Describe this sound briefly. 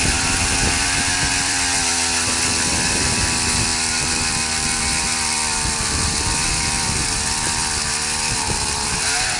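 Gas-powered ice auger engine running hard as the auger bores down through lake ice, with a rough grinding noise.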